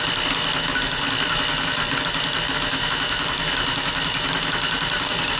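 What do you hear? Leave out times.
Electric drill spinning a stirring rod in a full glass carboy of wine, running steadily with a high whine, to mix in the freshly added F-packs.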